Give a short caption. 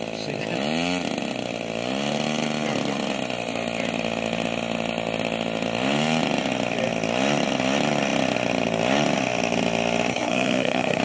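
DLE 35cc single-cylinder two-stroke petrol engine of a large RC bush plane running at low throttle while taxiing. It is blipped up in revs and back down several times, and grows louder as the plane comes closer.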